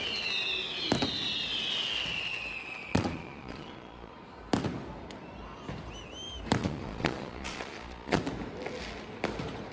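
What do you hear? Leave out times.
Fireworks going off.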